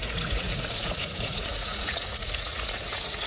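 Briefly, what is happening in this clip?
Lightly floured fish, including a lane snapper, frying in hot oil in a pan: a steady loud sizzle with small crackles.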